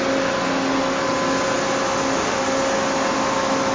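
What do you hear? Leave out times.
1984 Niigata HN50A CNC horizontal machining center running under power, a steady machine hum with a constant whine as its spindle head traverses up and down.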